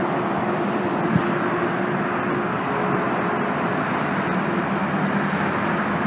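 Steady wash of road traffic and bus engine noise, with a faint steady drone that weakens about halfway through and a single light knock about a second in.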